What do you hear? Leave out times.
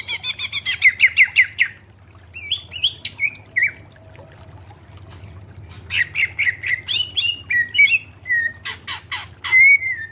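Male greater green leafbird (cucak ijo) singing: varied chirping and whistled phrases with short pauses between them, several of them fast rapid-fire runs of repeated notes.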